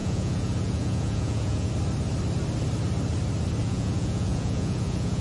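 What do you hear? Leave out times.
A seaplane's engine and propeller running steadily in flight, heard from inside the cabin as an unbroken low drone.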